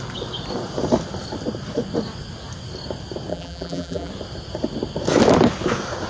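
A steady high insect drone with scattered small clicks and rustles, and a louder burst of rustling about five and a half seconds in.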